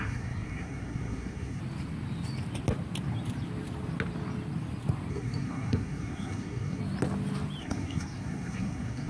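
Several sharp knocks a second or so apart, the loudest about two and a half seconds in, over a low steady hum.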